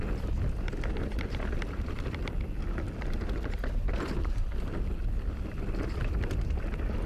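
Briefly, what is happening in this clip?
Mountain bike descending a rooty dirt trail at speed: tyres rolling and skittering over roots and dirt, with the bike's chain and frame rattling in many sharp clicks over a steady low rumble.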